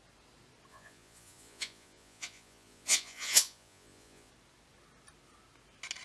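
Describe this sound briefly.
Scattered sharp metallic clicks and clinks as copper ring fittings are slid over a steel wakizashi blade and seated against the handle, with a couple of brief scraping rubs.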